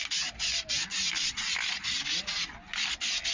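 Aerosol spray can of gold paint hissing in rapid short spurts, about six a second, as it dusts a coat onto a brake caliper; there is a brief pause about two and a half seconds in.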